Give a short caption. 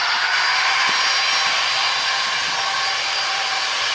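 Airbus A330 twin-jet engines running as the airliner taxis and turns onto the runway.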